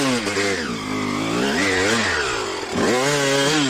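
Suzuki RM250 two-stroke single-cylinder dirt bike engine being ridden, its revs rising and falling with the throttle: they fall away about half a second in, climb and dip again, and rise sharply about three seconds in.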